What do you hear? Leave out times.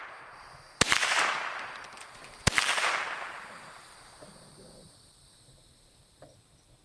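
Ten rifle shots from a .22 rifle, fired one at a time at an uneven pace.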